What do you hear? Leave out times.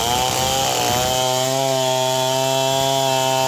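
Stihl MS 070 two-stroke chainsaw cutting through a kapok log.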